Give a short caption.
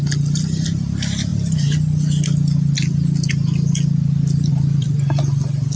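Close-up eating sounds: wet mouth clicks and chewing as grilled chicken is torn apart by hand and eaten, over a steady low hum.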